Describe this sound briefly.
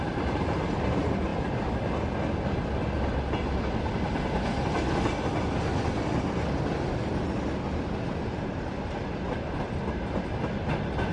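Freight train of open gondola wagons rolling past close by: a steady rumble with the wheels clicking over the rail joints and a faint high steady whine from the wheels.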